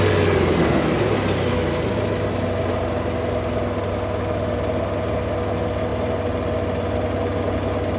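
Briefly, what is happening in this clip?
A vehicle's engine running steadily.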